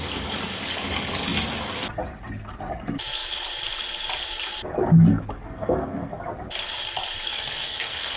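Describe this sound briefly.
Water running from a bathtub tap into a filling tub, a steady hiss that breaks off and comes back a few times.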